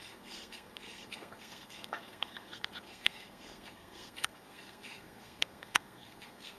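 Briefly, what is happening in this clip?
Baby babbling.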